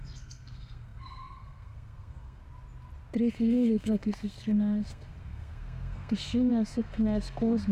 3. julij 2013
tišina se pne skozme
koža, ki počiva
skoz tišino ljubezen molči